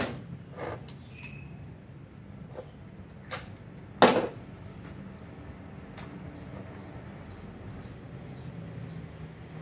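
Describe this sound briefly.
Clicks and knocks of a metal spool of flux-core welding wire being fitted onto the spool holder of a MIG welder's wire-feed compartment. There are a few sharp knocks.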